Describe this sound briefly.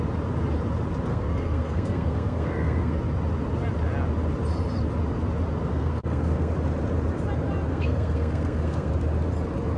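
Jet airliner cabin noise.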